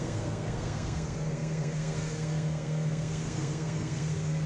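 Motorboat engine running at a steady pitch, under a constant hiss.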